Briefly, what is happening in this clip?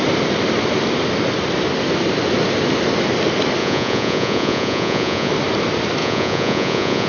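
Fast, shallow river rushing over rocks and rapids: a steady, even wash of running water.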